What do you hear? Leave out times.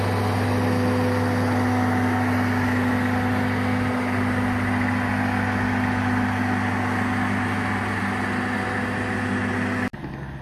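Ditch Witch SK3000 mini skid steer's engine running steadily as the machine carries a large log.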